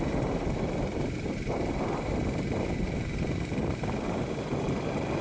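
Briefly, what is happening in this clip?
Honda C70 small single-cylinder four-stroke engine running as the moped is ridden along a road, with wind rushing over the microphone. A steady high whine sits over the engine note.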